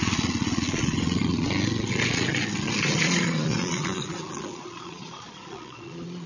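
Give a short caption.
Road traffic passing close by.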